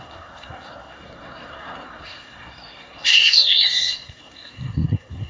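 A loud, high bird call a little over two and a half seconds in, lasting about a second, its pitch sweeping down, over a soft steady hiss. From about four and a half seconds in, wind buffets the microphone in low, uneven rumbles.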